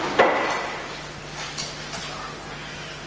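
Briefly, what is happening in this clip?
Room noise of people settling in a hall: scattered knocks and bumps.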